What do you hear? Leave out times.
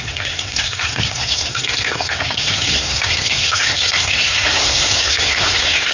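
Breaded pork loin cutlets (tonkatsu) shallow-frying in oil in a frying pan.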